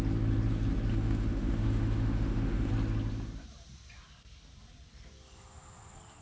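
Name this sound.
boat engine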